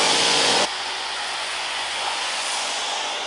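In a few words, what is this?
scrubbing brush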